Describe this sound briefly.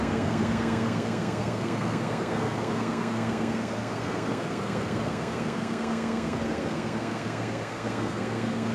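A vintage New York City subway train pulling out of the station.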